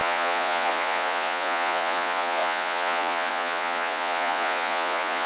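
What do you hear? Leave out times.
Steady rush of a flowing mountain stream: an even hiss of running water that does not change.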